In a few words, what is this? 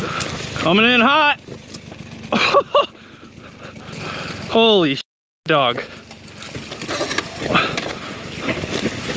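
dirt bike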